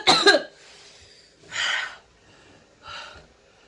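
A woman coughing twice in quick succession, then two breathy exhales, about two and three seconds in, the second fainter. She is coughing from the capsaicin burn of an extremely hot lollipop.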